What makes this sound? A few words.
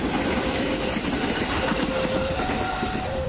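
train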